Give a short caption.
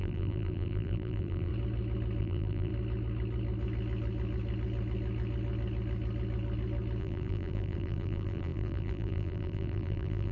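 1998 Jeep Grand Cherokee 5.9's V8 exhaust, running through a Hellcat Charger factory muffler and resonator with no catalytic converter.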